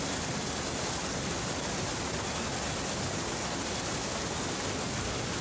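Muddy floodwater rushing through a street in a fast, churning torrent: a loud, steady rush of water.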